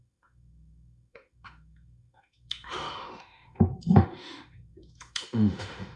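Close-up mouth sounds of a man drinking and eating: small wet clicks and swallows, then about halfway through a loud breathy exhale and short low throat sounds.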